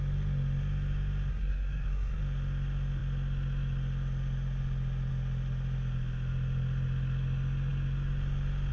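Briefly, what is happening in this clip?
Motorcycle engine running steadily at low revs as the bike rolls slowly, a constant low drone.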